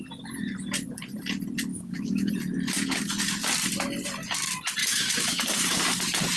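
Dry leaves and brush crackling and rustling, with scattered sharp clicks that come thicker and louder from about halfway in.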